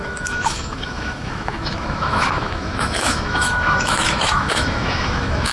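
Rice paddy herb (ngò om) being cut by hand close to the soil: a series of faint, irregular crunchy snips of the stems, a few sharper ones in the second half.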